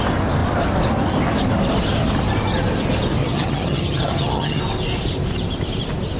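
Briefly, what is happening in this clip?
Street ambience: a steady wash of traffic noise with birds chirping in the street trees, many short high chirps scattered throughout.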